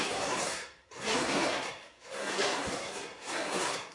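Heavy wooden pallet planter box shoved in repeated pushes across a gritty concrete floor, scraping about four times, each stroke just under a second long with short pauses between.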